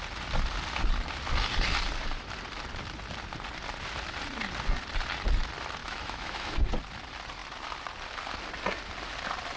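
Steady rain on the fabric of a small single-skin Lanshan tent, heard from inside, with several dull knocks a second or so apart near the start and two more about halfway through.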